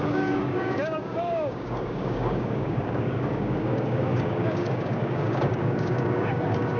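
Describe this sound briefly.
Steady rushing noise, like wind or running water, with muffled voices under it.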